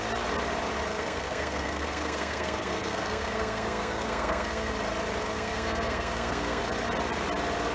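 Rotax 582 two-stroke twin aircraft engine running, turning a four-blade pusher propeller through its 3:1 reduction gearbox. Its pitch shifts briefly near the start, then holds steady.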